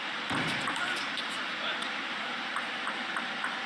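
Table tennis rally: a celluloid-type ball clicking off the rubber-faced bats and bouncing on the table, a quick series of sharp clicks a few times a second, over steady arena background noise.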